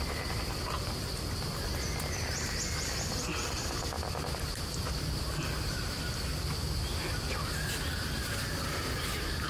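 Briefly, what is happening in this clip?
A steady, high-pitched insect drone from the forest, with a few faint scattered clicks and rustles.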